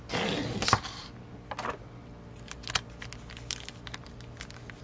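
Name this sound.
food packaging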